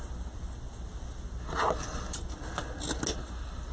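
Ribbon rustling as it is handled, then a few small clicks and one sharp snip of scissors cutting off a ribbon end about three seconds in.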